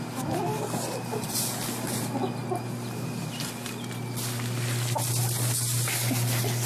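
Backyard hens giving a few low clucks as they peck and scratch for chicken scratch in straw. Rustling and scuffing noise grows louder from about four and a half seconds in.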